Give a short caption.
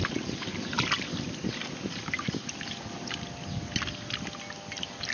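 Water being poured into the pot of chicken curry: a faint trickling, splashing pour.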